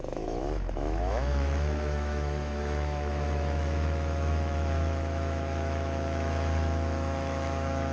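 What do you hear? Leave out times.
Paramotor engine and propeller.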